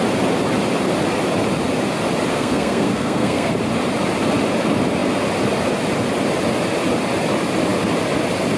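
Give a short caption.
Tall waterfall in heavy flow after a typhoon, crashing into its plunge pool: a steady, unbroken rush of water.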